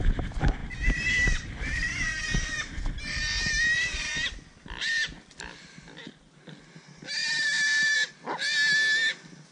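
A small wild hog squealing over and over in high, wavering squeals about half a second to a second long. Heavy thumping of running footsteps through brush fills the first half and stops about halfway through.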